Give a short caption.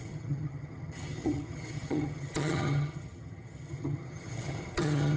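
Clamp frame and lever of a vacuum forming machine being worked by hand: a few light clicks.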